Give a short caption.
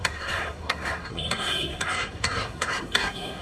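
Metal spatula scraping and clacking on a large flat tawa griddle in quick, irregular strokes as rice and red masala are stirred and fried, with a sizzle underneath.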